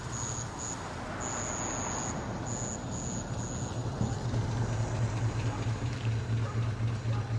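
A police car's engine running low and steady as the car rolls slowly closer, its hum growing gradually louder.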